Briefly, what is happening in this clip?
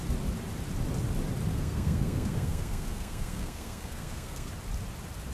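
Rain falling with low rolling thunder that swells several times.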